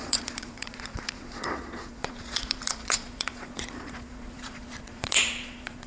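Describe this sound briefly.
Metal climbing hardware clicking and snapping as it is clipped and worked onto a rope at the harness while rigging for a rope ascent.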